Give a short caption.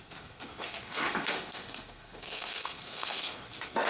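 Rustling and crinkling of small items being rummaged through by hand, in several short separate bursts.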